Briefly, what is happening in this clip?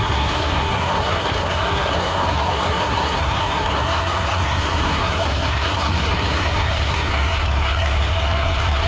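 International 4300's MaxForce DT inline-six diesel idling steadily, with a low hum.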